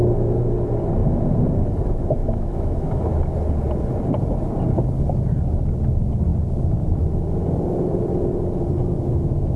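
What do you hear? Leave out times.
Ford Focus engine revving up and dropping back again and again as the car accelerates, shifts and brakes through a slalom course, heard from inside the cabin over a steady low road rumble.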